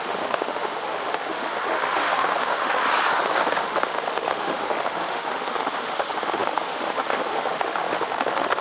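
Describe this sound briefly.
Steady rushing wind and road noise from riding a road bicycle at speed, with crackly buffeting on the microphone.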